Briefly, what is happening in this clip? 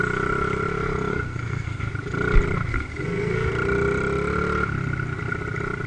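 Dirt bike engine running as it is ridden, its revs rising and falling with the throttle.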